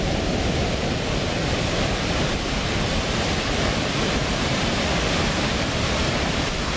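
Waterfall with fast-flowing water pouring over rocks into a pool: a loud, steady rush of water.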